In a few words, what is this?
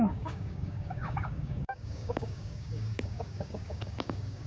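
poultry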